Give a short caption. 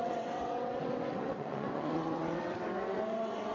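Ferrari 458 Challenge race cars with 4.5-litre V8 engines accelerating one after another, loud and continuous. Their overlapping engine notes rise in pitch and step down at gear changes.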